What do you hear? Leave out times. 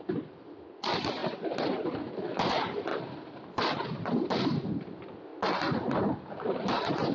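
Many fireworks going off at once.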